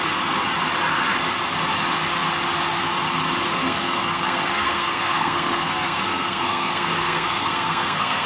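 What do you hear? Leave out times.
1990 Hoover Compact Exclusive 800 (S3600) cylinder vacuum cleaner running steadily, its motor whining over the rush of suction as the wand is worked over carpet. The sound swells a little a few times as the floor tool moves.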